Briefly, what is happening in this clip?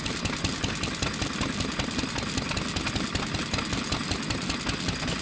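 Shikoku Karui Type M 3 hp single-cylinder oil engine, built around 1950, running steadily with an even, fast beat and now and then a sharper knock.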